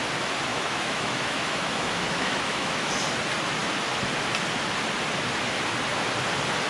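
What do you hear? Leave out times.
Steady rush of a creek flowing through a cave, an even hiss of water without breaks.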